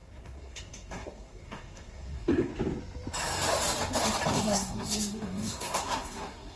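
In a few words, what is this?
dishes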